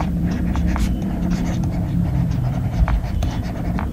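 Stylus scratching and tapping faintly on a drawing tablet as a word is handwritten, over a steady low hum.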